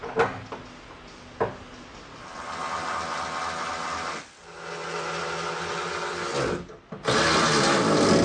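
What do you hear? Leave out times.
Power drill running in several bursts, with a few knocks of handling in between, as the ice tank is fixed into the trunk floor.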